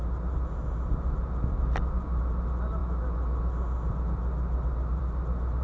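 Steady low drone of the ship's running machinery, with a faint steady whine above it and a single sharp click about two seconds in.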